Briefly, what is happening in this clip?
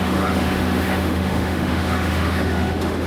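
A steady low motor hum, with people's voices chattering over it.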